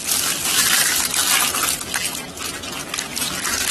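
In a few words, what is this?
gloved hand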